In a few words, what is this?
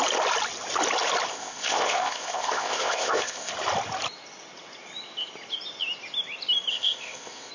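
lake waves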